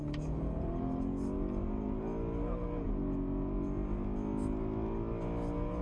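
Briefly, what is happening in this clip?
BMW M3 E92's V8 engine accelerating hard, heard from inside the car.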